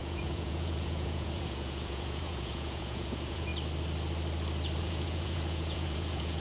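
A river boat's motor running steadily underway, a low hum with a fast, even pulse, growing a little louder about half a second in.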